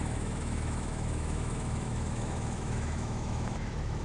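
The engine of a small motorboat running steadily, a low, even hum under a constant hiss.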